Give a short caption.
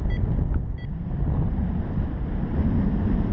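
Wind rushing over a GoPro microphone in paragliding flight, with a variometer beeping.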